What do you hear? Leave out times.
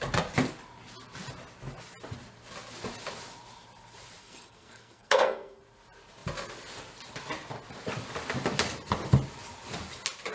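Grill parts and packaging being handled in a cardboard box: irregular knocks, rustles and light metal clinks.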